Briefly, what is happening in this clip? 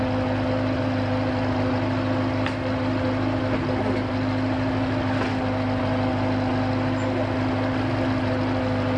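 Engine of a compact tracked limited-access drill rig running steadily and close by as the rig travels down a ramp.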